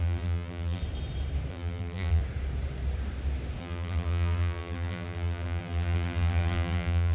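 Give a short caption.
A few sharp plastic clicks of wiring connectors being handled and plugged in under a car's dashboard, over a steady low rumble.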